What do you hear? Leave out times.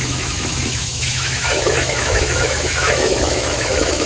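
Garden hose running, its stream of water splashing steadily into a livestock water tub.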